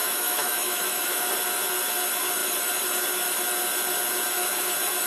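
KitchenAid Artisan stand mixer's motor running steadily on speed 4 with the wire whisk, a steady whine over a whirring hum as it whisks the liquid yeast mixture.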